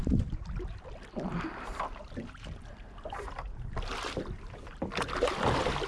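Irregular bursts of rustling noise from activity aboard a small aluminium fishing boat, over a steady low rumble. The loudest burst comes about four and a half seconds in and lasts about a second.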